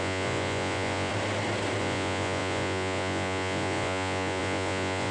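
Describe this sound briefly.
Centrifugal water pumps driven by electric motors, running steadily in a pumping-station machine hall: a loud, even drone with a low hum and a thin high whine held throughout.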